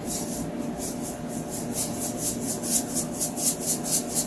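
Salt shaken from a Morton salt canister's spout into a measuring cup of water: a faint, rapid, even rattle of about six shakes a second.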